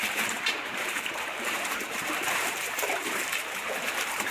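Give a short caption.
Shallow river water rushing steadily over stones.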